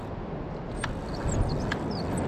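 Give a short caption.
Steady rushing noise of wind and surf on an open beach, with scattered short high chirps and three faint clicks.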